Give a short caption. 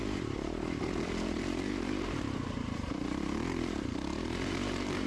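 Yamaha dirt bike's engine running hard while being ridden, heard up close from the bike itself, its revs rising and falling again and again with the throttle.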